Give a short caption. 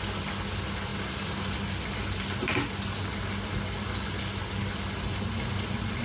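Food cooking on the stove with a steady hum and hiss, broken by two sharp clinks of a utensil against cookware.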